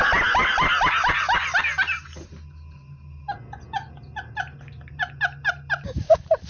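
A man laughing hard in quick bursts, about five a second. After a short pause comes a run of short, high-pitched laughs, about four a second.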